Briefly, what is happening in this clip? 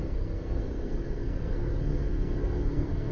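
Suzuki GS500E's air-cooled parallel-twin engine running on the move, its pitch rising and falling with the throttle, under heavy wind rumble on the microphone.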